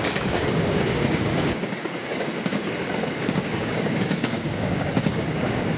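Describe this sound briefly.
Diesel-hauled freight train approaching and growing steadily louder.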